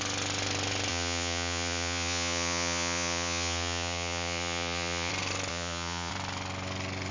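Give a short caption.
Small lawn mower engine running steadily on a home-made fuel-vapor intake, its air metered by a PVC valve that has been closed down because the vapor mixture keeps getting drier.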